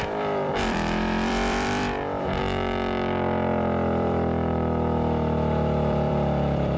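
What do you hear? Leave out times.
Exhaust of a Dodge Challenger Scat Pack's 392 (6.4-litre) HEMI V8 with its resonators cut out, heard at the tailpipe while driving. It runs low and steady.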